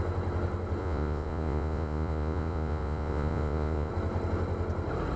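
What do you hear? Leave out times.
Diamond DA40's piston engine and propeller heard from inside the cockpit, running at low power.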